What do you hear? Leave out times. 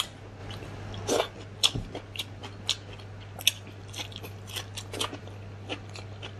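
A person chewing and crunching raw greens and vegetables close to the microphone, with many short irregular crunches and mouth clicks.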